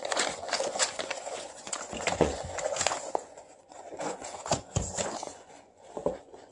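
Paper and plastic being handled close by: irregular small crackles, crinkles and taps, with short lulls.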